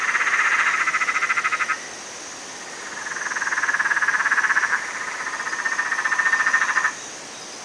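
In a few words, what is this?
animal calls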